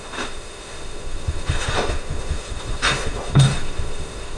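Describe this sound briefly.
A snow blower wheel being worked off its axle and handled on a workbench: scattered knocks, scrapes and rubbing of the rubber tire and steel rim.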